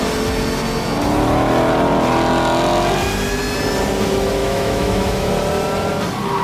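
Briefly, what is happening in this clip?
Shelby Super Snake Mustang's supercharged V8 accelerating hard, its pitch rising again and again as it revs up through the gears, dropping back at each shift.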